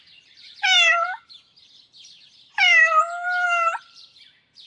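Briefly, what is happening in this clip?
Ginger cat meowing in a begging, whining way.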